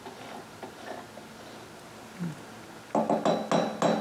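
Quick metal-on-metal taps, about six in a row starting about three seconds in, each ringing briefly: a T-handle hex key striking the chainsaw cylinder held in a mini lathe chuck to nudge it true while it is being indicated in. Faint handling clicks come before.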